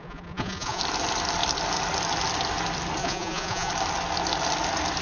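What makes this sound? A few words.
washing machine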